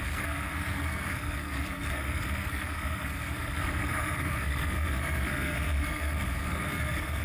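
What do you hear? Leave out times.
Strong wind buffeting a helmet-mounted camera's microphone while riding a snowmobile.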